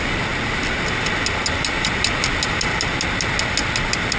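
A rapid, even series of light, high clicks, about five a second, starting about a second in and stopping near the end.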